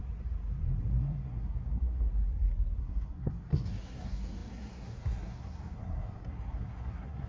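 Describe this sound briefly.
Low, steady rumble inside a car's cabin as it moves slowly along a flooded road, with a few dull thumps.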